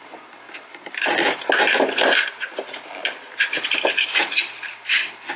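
Scattered light plastic clicks and rattles from a car door's window switch panel and its wiring connector being handled and plugged in, starting about a second in.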